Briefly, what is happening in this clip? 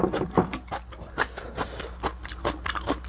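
Close-miked mukbang eating of warm noodle soup.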